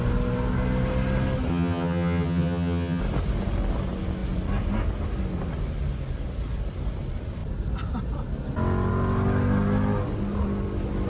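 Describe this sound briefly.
Ford Mustang Shelby GT350's 5.2-litre flat-plane-crank V8 heard from inside the cabin under hard acceleration, its pitch climbing through the revs several times and dropping back at each gear change.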